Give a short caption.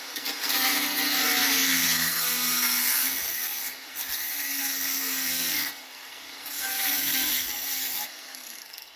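Cordless angle grinder with a thin cutting disc cutting through a rusty steel van sill packed with body filler.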